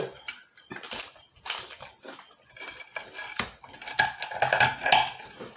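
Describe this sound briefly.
Eating at the table: a knife and fork clicking and scraping on a ceramic plate, with crunchy chewing of fried pork and fried chicken, in a string of short sharp clicks.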